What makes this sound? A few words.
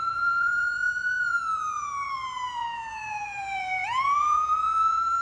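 siren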